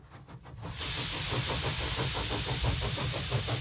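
A steady hiss with a fast, even pulsing under it, fading in over the first second.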